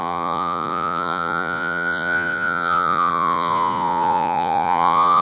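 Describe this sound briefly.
Emergency vehicle siren wailing, its pitch slowly rising and falling in long sweeps and growing louder as it comes closer, over steady street traffic noise.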